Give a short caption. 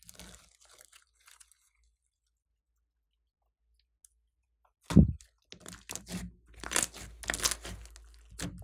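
Hands folding, pressing and squeezing glossy slime, with trapped air crackling and popping in quick irregular clicks.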